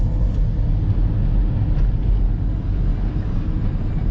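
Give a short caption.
Car driving on a road, heard from inside the cabin: a loud, steady rumble of engine and road noise.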